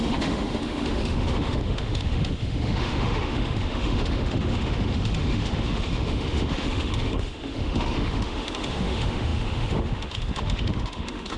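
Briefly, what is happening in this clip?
Wind rushing over an action camera's microphone as a mountain bike rides a dirt trail, with the tyres rolling over the dirt and the bike rattling over small bumps.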